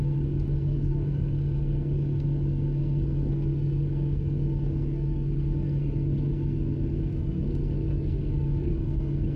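Cabin noise of a Boeing 737-700 taxiing: its CFM56-7 engines at idle give a steady, loud drone with a constant low hum and a few fixed tones.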